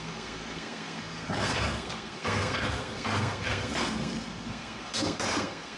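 Metal parts clanking and knocking as they are handled and fitted at the front of a hot rod chassis. Roughly eight irregular knocks start about one and a half seconds in, with the last two close together near the end.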